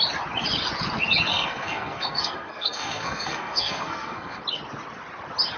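Small birds chirping, many short high calls scattered throughout, over a steady low hiss.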